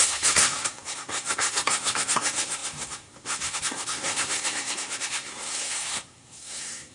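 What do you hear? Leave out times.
Hand sanding with sandpaper on a small wooden block with a copper edge strip: quick, even back-and-forth rubbing strokes.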